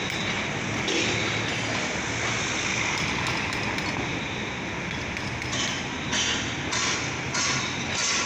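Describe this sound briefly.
Street ambience: steady traffic noise with a low engine hum.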